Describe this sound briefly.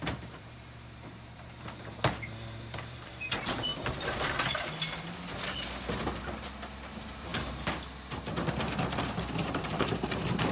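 Garbage truck at work.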